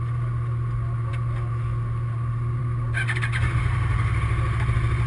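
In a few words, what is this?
engine idle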